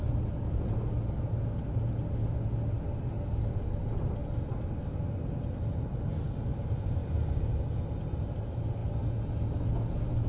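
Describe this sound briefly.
Mercedes-Benz O407 city bus under way, its horizontal six-cylinder diesel running steadily through the ZF Ecomat automatic gearbox.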